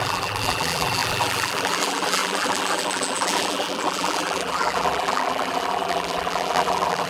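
Road traffic noise: a steady rush of passing vehicles with a low engine hum, dropping away at the very end.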